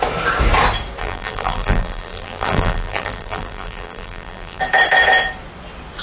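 Scattered knocks and clinks of tableware during a meal: a few light taps, a heavier knock about two and a half seconds in, and a short ringing clink of dishes about five seconds in.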